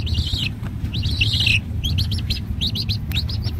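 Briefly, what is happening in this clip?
Birds chirping in quick clusters of short high notes, over a steady low rumble.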